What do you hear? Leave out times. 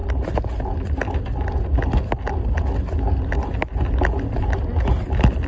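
Handling noise from a phone microphone carried on a moving bicycle.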